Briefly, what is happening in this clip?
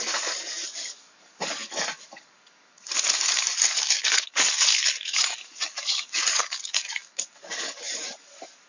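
Cardboard hobby box of Panini Certified hockey cards being handled and its foil card packs pulled out and stacked, crinkling and rustling in irregular bursts with short pauses between them.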